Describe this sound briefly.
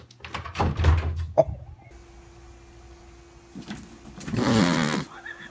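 Thumps and knocking as a cat tree's bowl perch tips over with a cat in it, ending in a sharp knock.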